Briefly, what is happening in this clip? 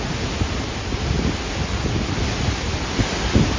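Hurricane winds gusting: a steady hiss of wind and rain, with constant low buffeting of the wind on the microphone.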